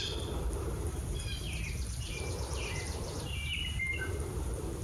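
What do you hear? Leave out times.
Birds chirping faintly.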